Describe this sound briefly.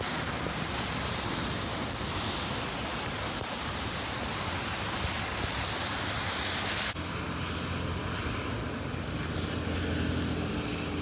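Traffic passing in heavy rain on a wet interstate.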